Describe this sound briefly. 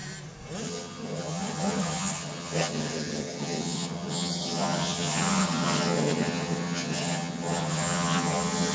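Several motocross bikes racing, their engines revving hard and changing gear, with the pitch rising and falling throughout as the bikes overlap and pass.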